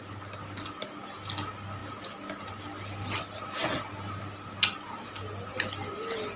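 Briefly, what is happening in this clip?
Chewing a mouthful of cilor (chewy tapioca-and-egg balls) and macaroni.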